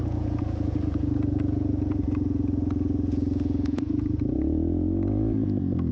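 Yamaha TT-R230's single-cylinder four-stroke engine running at a steady throttle, then revving up and down from about four seconds in as the dirt bike rides through mud. Scattered ticks and one sharp smack come about three and a half seconds in, as mud spray hits the camera.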